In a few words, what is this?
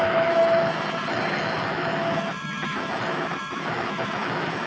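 streetcar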